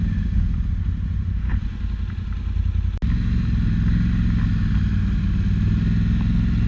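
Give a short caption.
ATV engine running as the quad is ridden along a rough dirt trail, its pitch rising and falling with the throttle.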